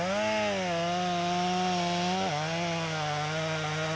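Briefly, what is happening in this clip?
Power saw at tree-cutting work, a motor running hard with a steady pitched drone.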